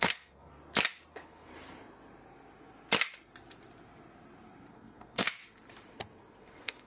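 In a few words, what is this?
airsoft pistol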